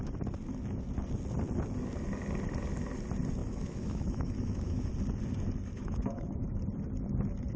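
Wind buffeting the microphone of a handlebar-mounted camera on a cyclocross bike ridden fast over rough frozen ground, with a steady rumble and many small knocks and rattles from the bike.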